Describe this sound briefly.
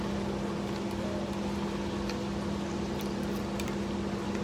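A plastic fork stirring and scraping in a plastic bowl of noodles.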